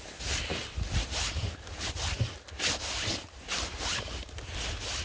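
Green fly line being stripped in by hand through the rod guides and fingers, a run of quick short pulls about two a second.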